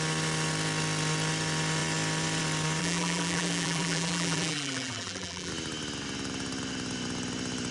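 Hitachi FCG23E 23cc two-stroke brush cutter engine running at high revs on a test run. About four and a half seconds in, the throttle is let off and the engine drops back to idle.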